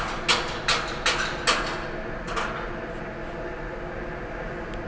Maribor, Tezno, industrial area - exhaust and workers
Tezno industrial area, no one on the streets here. noisy exhaust on a yellow building, workers on a scaffold. the exhaust produces standing waves, a slight change of position changes the sound at that location too.
(SD702, AT BP4025)